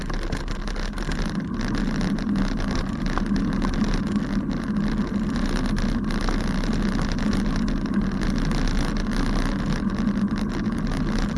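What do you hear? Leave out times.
Bicycle riding over a rough grassy path: a steady rumble of tyres and frame rattle.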